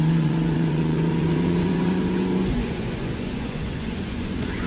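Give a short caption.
Diesel car engine pulling hard through the gears, heard from inside the cabin.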